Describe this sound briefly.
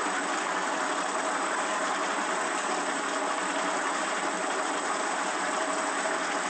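Agitator of a liquid detergent mixing tank running steadily: a constant machine drone with a thin, steady high whine above it.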